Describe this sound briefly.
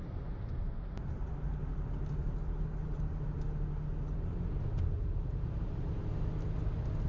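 Car driving, a steady low road-and-engine rumble with no change in pace.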